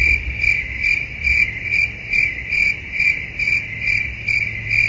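Cricket chirping steadily, about two and a half chirps a second, over a low steady rumble.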